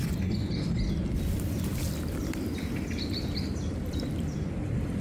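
A steady low outdoor rumble, with a few faint bird chirps and a single sharp click about two and a half seconds in.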